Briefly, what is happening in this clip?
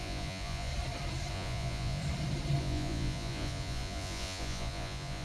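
A small motor running steadily.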